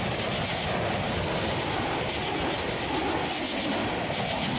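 Burning wicks of a spinning fire hula hoop making a steady rushing roar, with faint quick whooshes repeating as the flames sweep past.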